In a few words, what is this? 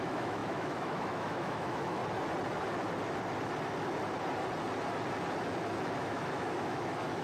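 helicopter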